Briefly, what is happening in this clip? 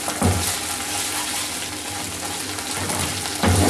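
Minced meat sizzling in a non-stick wok as a wooden spatula stirs and scrapes it through, with a few sharp knocks of the spatula against the pan.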